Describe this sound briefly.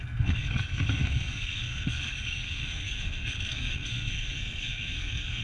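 Car driving on a gravel road.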